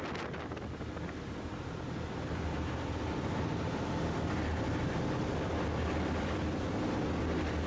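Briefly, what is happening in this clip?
Small ferry's engine droning steadily over the rush of water churned up by the hull and propeller, with some wind on the microphone.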